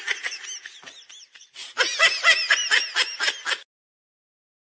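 Laughter in quick repeated pulses, softer at first and then stronger about two seconds in, cutting off suddenly just before four seconds in.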